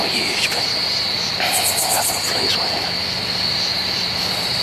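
Crickets trilling steadily in one high unbroken note, with a few faint whispered sounds and a brief soft rustle about one and a half seconds in.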